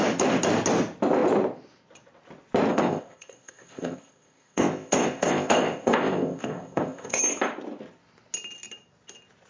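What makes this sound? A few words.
hammer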